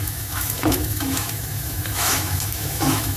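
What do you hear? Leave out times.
Folded dough parcels sizzling in a lightly oiled frying pan as they are turned with a silicone spatula, with a few light knocks of the spatula against the pan.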